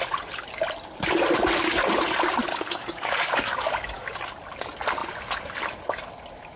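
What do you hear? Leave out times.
Water splashing and sloshing in irregular bursts, with trickling between them, over a faint steady high tone.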